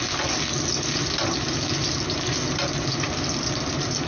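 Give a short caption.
Garlic sizzling in hot oil in a wok, a steady frying hiss with now and then a click of the wooden spatula against the pan.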